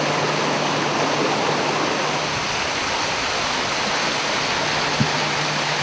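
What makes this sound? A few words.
waterfall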